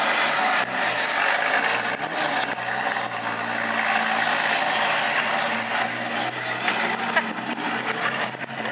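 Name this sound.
car engine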